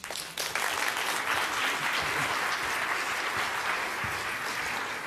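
Audience applauding at the end of a talk, building up within the first second into steady clapping that begins to fade near the end.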